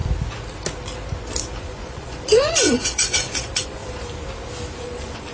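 Eating sounds from a mouthful of soupy instant noodles: small clicks of chewing and cutlery, then a short loud slurp with a squeaky rising-and-falling pitch about two and a half seconds in.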